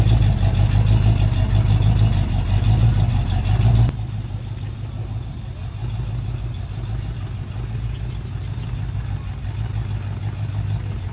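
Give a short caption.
Engines of classic cars and pickups running at low revs as they roll slowly past one after another.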